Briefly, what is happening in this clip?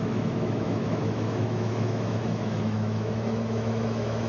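Large farm tractor diesel engines running steadily under load, pulling full silage trailers.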